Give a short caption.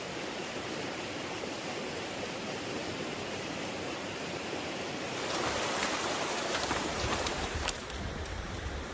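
Mountain creek rushing over rocks.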